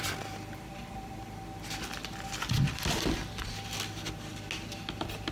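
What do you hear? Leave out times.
Paper picture book being handled and its pages turned.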